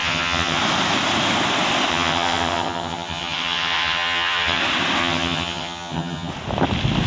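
Surf washing up over a pebble beach in two surges, a hiss that swells and falls each time. Near the end, wind buffets the microphone in gusts.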